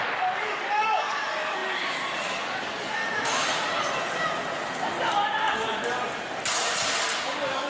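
Starter's pistol shot at the start of a hurdles race, its report ringing through a large indoor hall. Spectators then shout and cheer throughout the race, with a sudden louder burst about six and a half seconds in.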